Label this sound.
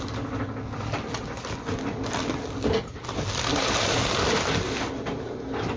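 wrapping paper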